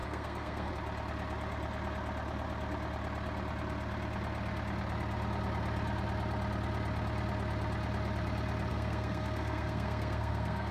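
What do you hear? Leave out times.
David Brown 990's four-cylinder diesel engine idling steadily.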